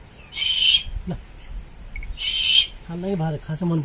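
An owl hissing twice, each a harsh, breathy burst of about half a second, as a hand reaches toward it. This is a defensive warning hiss. A man's voice starts near the end.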